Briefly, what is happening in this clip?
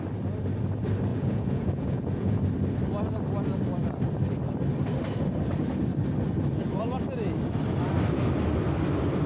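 Indian Railways passenger train running at speed, heard from an open coach doorway: a steady rumble of wheels on rails mixed with rushing air.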